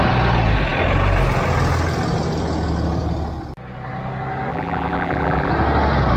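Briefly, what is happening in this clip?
Pickup truck driving past.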